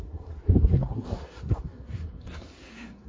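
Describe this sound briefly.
Handling noise inside a carpeted subwoofer box.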